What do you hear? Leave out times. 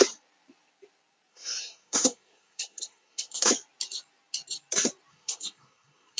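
Computer keyboard keystrokes and mouse clicks, irregular short clicks with brief pauses between them.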